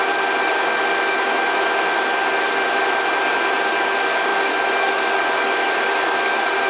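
A steady, unchanging hiss with a faint high whine running through it.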